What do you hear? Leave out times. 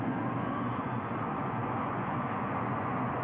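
A large stadium crowd in a domed arena cheering and clamouring, a dense steady roar of many voices.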